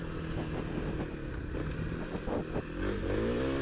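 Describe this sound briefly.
2023 Kawasaki KLX300's single-cylinder four-stroke engine running steadily while riding a dirt trail, its revs climbing and easing with the throttle, with about three clear rises in pitch.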